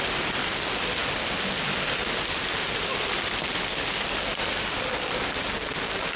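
Heavy rain shower falling steadily on woodland leaves, a continuous hiss with a few single drops ticking close by.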